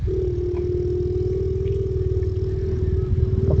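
A child's voice holding a steady, single-pitched hum as a mouth-made truck engine noise, breaking into quick engine-like syllables near the end, over a low rumble.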